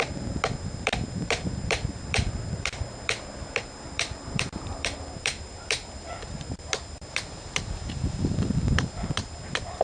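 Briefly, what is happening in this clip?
Large knife chopping into a green wooden stick.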